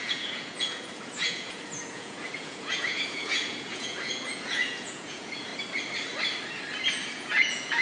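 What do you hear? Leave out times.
Chorus of many tropical birds calling at once.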